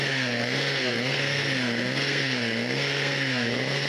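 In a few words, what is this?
chainsaw winch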